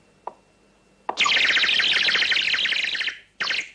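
Loud, exaggerated slurping at a dinner table: a small click about half a second in, then about two seconds of slurping with a rapid flutter through it, and a second short slurp near the end.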